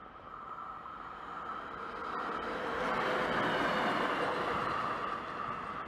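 Small yellow self-propelled rail maintenance vehicle passing close by. Its engine and running noise, with a steady whining tone, swells to a peak about four seconds in and then eases as it moves away.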